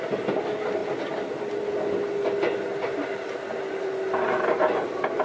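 Keisei AE100 series limited-express car running, heard from inside the passenger compartment: a steady rumble of wheels and running gear, with a tone that slowly falls in pitch. The rattle grows louder about four seconds in.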